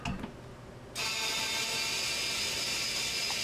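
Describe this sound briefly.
Compressed air hissing steadily through an air chuck into a tubeless motorcycle tyre via its Schrader valve as the tyre is inflated.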